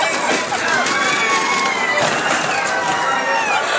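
Indistinct voices of a crowd of riders and onlookers, several calls and shouts overlapping without clear words.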